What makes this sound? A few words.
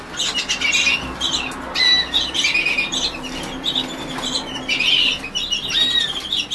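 canary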